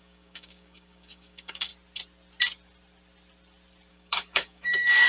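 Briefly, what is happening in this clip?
Light clicks and clatters of fasteners and tools being handled.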